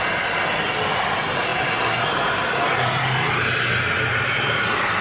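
Air-and-water spray gun hissing steadily as it blasts water over a bare car engine, with water splashing off the metal.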